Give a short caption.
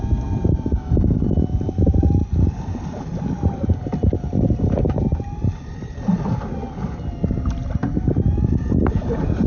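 Electric fishing reel winding in line against a hooked grunt, its motor whine sagging and recovering in pitch as the fish pulls. Frequent low knocks and splashes run underneath.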